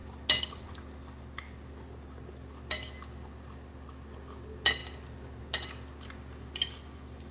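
A metal fork clinking against a ceramic plate while gathering pasta: five sharp clinks spaced one to two seconds apart, over a low steady hum.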